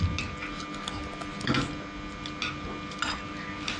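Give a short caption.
Chopsticks and a spoon clicking and scraping against ceramic bowls while noodles are eaten: a string of scattered small clicks.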